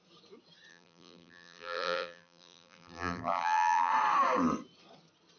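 A cow moos twice. The first is a short call about two seconds in. The second is a long, loud moo that rises and then falls in pitch, beginning about three seconds in.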